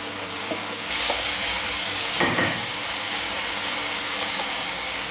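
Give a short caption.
Drumstick and tomato curry sizzling in a nonstick wok while it is stirred with a spatula.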